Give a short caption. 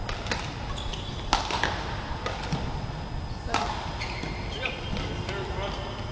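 Badminton racket strikes on a shuttlecock.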